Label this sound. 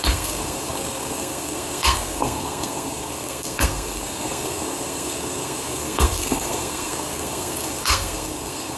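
knife strop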